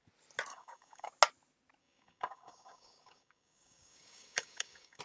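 Small retail packaging handled by hand: a few light clicks and taps of card and plastic packets being put down, with soft plastic rustling, the sharpest tap about one and a half seconds in.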